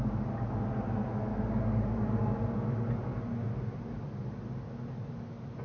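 Steady low hum with a faint even hiss beneath it.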